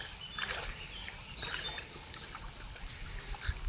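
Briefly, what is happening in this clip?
Swimming-pool water sloshing and lightly splashing around a person's legs as he wades in.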